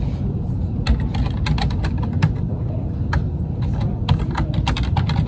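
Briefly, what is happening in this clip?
Typing on a computer keyboard: irregular, quick key clicks, in runs with short pauses, over a steady low background rumble.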